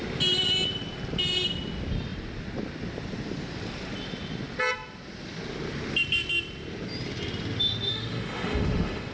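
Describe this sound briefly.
Busy road traffic with vehicle horns honking again and again in short toots, over a steady rumble of engines and road noise.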